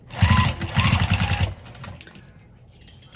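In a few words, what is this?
sewing machine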